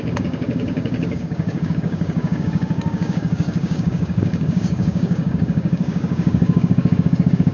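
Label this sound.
engine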